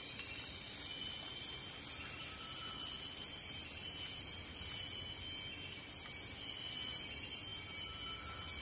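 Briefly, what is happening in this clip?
Steady, high-pitched insect chorus droning without a break, with a few faint brief tones underneath.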